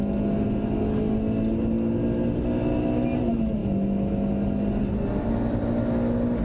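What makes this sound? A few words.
car engine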